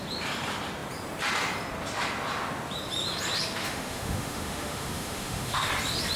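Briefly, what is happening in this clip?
Small birds chirping in short, high twittering phrases several times, with a few brief rustling noises.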